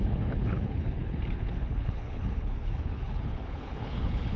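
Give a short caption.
Wind noise buffeting the microphone of a camera on a bike riding downhill at about 26 km/h, heard as a loud steady low rumble.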